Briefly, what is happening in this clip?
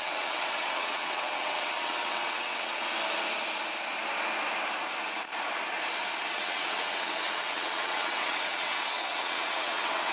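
Twin-engine turboprop plane at takeoff power, a loud, steady engine roar and whine.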